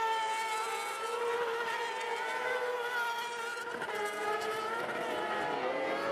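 Several kartcross buggies' motorcycle-derived engines running at high revs, several engine notes overlapping, each rising and falling in pitch as the cars accelerate and lift through the corners.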